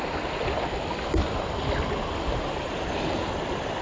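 Steady rush of flowing stream water, with one sharp knock about a second in.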